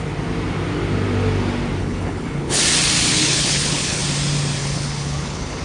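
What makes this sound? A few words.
hiss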